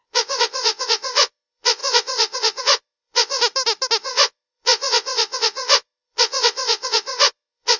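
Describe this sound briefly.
Squeaky dog toy being squeezed.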